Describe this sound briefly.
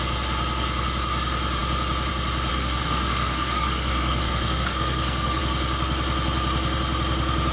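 An engine running steadily at idle, a constant unchanging hum.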